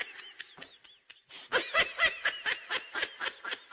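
High-pitched laughter: a rapid run of short ha-ha pulses, several a second, softer at first and louder from a little under two seconds in.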